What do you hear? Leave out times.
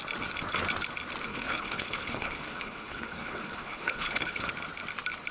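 Mountain bike rattling over a rough dirt singletrack, its chain and parts jangling in irregular bursts as it takes bumps, with the tyres rolling over dirt and dry leaves.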